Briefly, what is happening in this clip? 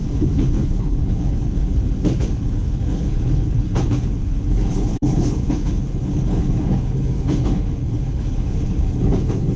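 Electric train running steadily along the track, heard from inside the front of the train: a continuous rumble of wheels and running gear, with irregular sharp clacks of the wheels over rail joints.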